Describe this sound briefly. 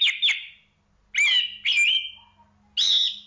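Orange-headed thrush singing: loud, rapid runs of clear, pitch-bending notes in four short bursts with brief pauses between them.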